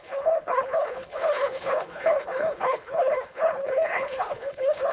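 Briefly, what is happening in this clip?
A pack of rabbit dogs barking and baying without a break, several voices overlapping: the dogs are in full cry on a rabbit's trail.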